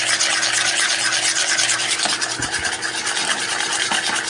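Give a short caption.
Spoon stirring and scraping around the bottom of a metal saucepan of thickening milk-and-cornstarch champurrado, in quick continuous strokes, with a steady hum underneath.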